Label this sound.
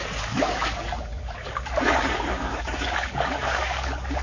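water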